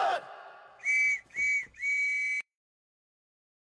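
A whistle blown three times, two short blasts and a longer third, each on a steady high pitch. The sound cuts off abruptly after the third blast.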